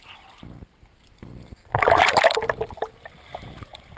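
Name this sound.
splash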